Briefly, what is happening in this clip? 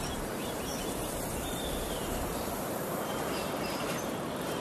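Steady outdoor nature ambience: an even hiss of background noise with faint, scattered high bird chirps.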